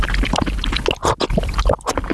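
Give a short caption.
Close-miked eating of soft fruit jelly: a spoon scraping on a ceramic bowl, with wet squishing, slurping and chewing of the jelly, packed into a quick, unbroken run of small clicks and squelches as if sped up.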